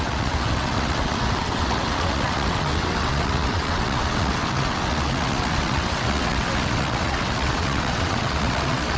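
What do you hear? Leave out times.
Water pouring over a stepped stone cascade into shallow pools.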